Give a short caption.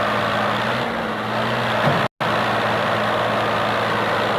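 Fiat 480 tractor's diesel engine working hard to tow a truck out of a ditch.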